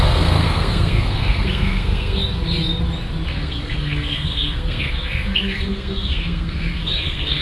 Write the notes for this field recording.
Waterfront Park, Birds singing, Traffic Sound, A distant ship whistle